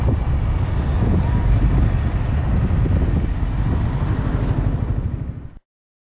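Motorcycle on the move: engine and wind rushing over the microphone at road speed, a steady rumble and hiss. It cuts off abruptly near the end as the recording is stopped.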